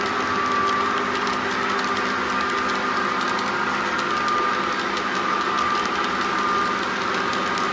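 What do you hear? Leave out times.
S scale model diesel train running on its track: a steady hum and whine from the locomotives' motors and gearing, with light clicking of the wheels over the rail joints.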